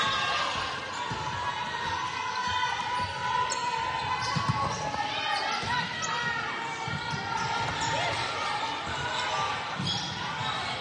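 Indoor volleyball rally in a reverberant gym: the ball thumping off players' arms and hands, with voices of players and spectators throughout. The voices swell louder near the end as the point ends.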